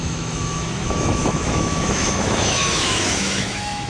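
Large airliner passing low overhead on landing approach: a steady high engine whine over broad engine noise that swells about a second in and peaks in the middle, with the pitch sweeping down as the plane goes over.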